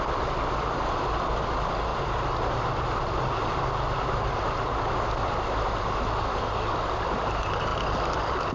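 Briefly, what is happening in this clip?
River water flowing steadily over rocks, a constant even rush.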